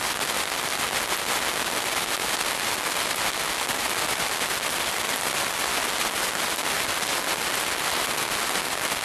Soundscapes > Nature
24h ambiance pt-06 - 2025 04 16 07h41 - 09H00 Gergueil Greenhouse
Subject : One part out of ten of a 24h MS recording of Gergueil country side. Recorded inside a Greenhouse. Date YMD : Project starting at 20h20 on the 2025 04 15, finishing at 20h37 on the 2025 04 16. Location : Gergueil 21410, Côte-d'Or, Bourgogne-Franche-Comté. Hardware : Zoom H2n MS, Smallrig Magic-arm. At about 1m60 high. Weather : Rainy, mostly all night and day long. Processing : Trimmed added 5.1db in audacity, decoded MS by duplicating side channel and inverting the phase on right side. (No volume adjustment other than the global 5.1db).